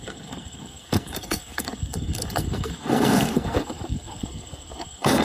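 Hard plastic tool case being opened: its latches snap open with sharp clicks, a few lighter clicks and a rustle follow as the lid is lifted and the contents shift, and a single sharp knock comes about four and a half seconds in.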